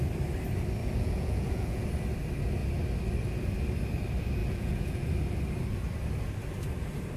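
Steady low rumble of a jet airliner in flight, heard inside the passenger cabin: engine and airflow noise, with a couple of faint clicks near the end.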